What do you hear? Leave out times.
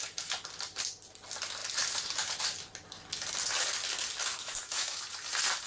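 Paper and thin plastic packing wrap crinkling and rustling as a small capsule-toy figure is unwrapped by hand, with a few sharper clicks and taps along the way.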